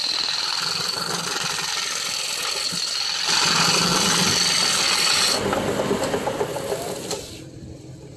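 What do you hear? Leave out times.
Wood lathe turning a block of wood while a hand-held chisel cuts into it: a loud, steady scraping hiss of the cutting.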